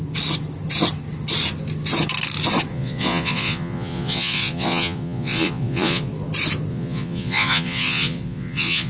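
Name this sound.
spray paint can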